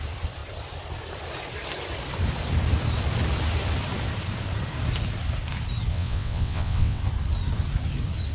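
Thin bamboo strips being threaded and bent through a woven bamboo basket frame, giving a few faint light ticks. Over a steady high insect drone and a low wind rumble on the microphone.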